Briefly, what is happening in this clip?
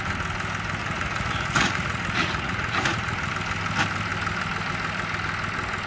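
Westland Lysander's nine-cylinder Bristol Mercury radial engine running steadily at low power.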